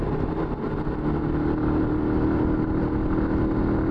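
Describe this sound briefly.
Motorcycle engine running under way as it is ridden, its note rising and falling with throttle and gear changes.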